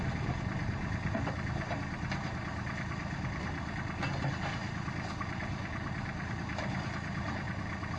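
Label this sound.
tractor engine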